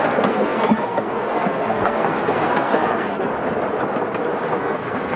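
Hermann Park's miniature train running, a steady clatter of wheels on track heard from on board.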